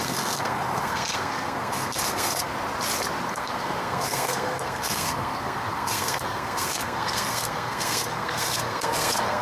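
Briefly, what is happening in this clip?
Small paint roller working wet bitumen blacking onto a steel narrowboat hull: a faint, sticky crackle of many small irregular clicks and squishes as the roller passes back and forth.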